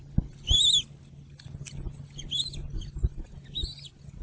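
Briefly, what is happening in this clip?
Newly hatched bald eaglet peeping.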